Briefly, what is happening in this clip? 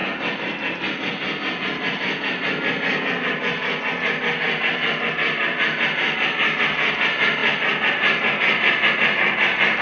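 Lionel Vision Line Niagara O-gauge model steam locomotive running, its onboard sound system chuffing in a fast, even rhythm over the noise of its wheels on three-rail track, getting slightly louder as it approaches.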